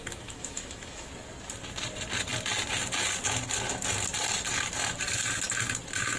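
A knife sawing through a crisp fried brik-pastry bourek roll on a wooden board: a run of dry crackling crunches that starts about one and a half seconds in, with a sharper click near the end.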